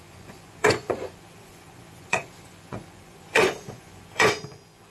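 Sharp metallic taps on a steel Model A front spindle assembly as it is worked onto the I-beam axle: a handful of separate knocks with smaller ones between, the last two loudest and ringing briefly.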